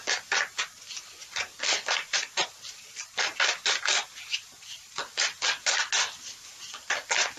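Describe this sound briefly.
Deck of tarot cards being shuffled by hand: faint, quick card clicks and flicks coming in runs of several at a time, with short pauses between runs.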